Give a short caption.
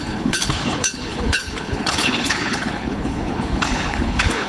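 A farrier's hammer striking steel on an anvil, each blow ringing.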